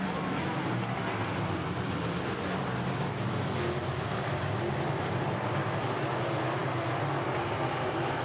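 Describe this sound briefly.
A field of dirt late model race cars with steel-block V8 engines running at racing speed. It is a loud, continuous engine drone whose pitch drifts up and down as the cars go around the oval.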